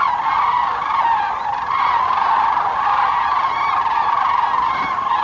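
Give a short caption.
A large flock of migrating birds flying in long V-shaped lines, calling continuously: a dense chorus of many overlapping calls that holds steady throughout.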